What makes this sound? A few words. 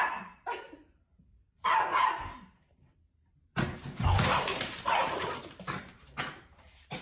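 dog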